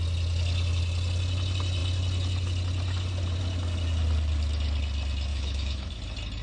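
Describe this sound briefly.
M114 armoured carrier's Chevrolet V8 engine running loud and steady, its note stepping up and down a few times.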